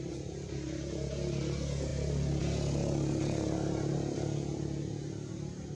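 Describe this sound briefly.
Motor vehicles passing.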